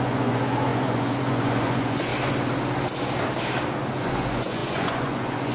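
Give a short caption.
Skala Maskon VX-8 automatic fish vaccination machine running.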